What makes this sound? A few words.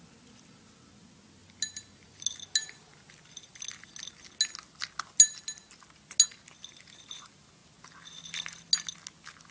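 dog eating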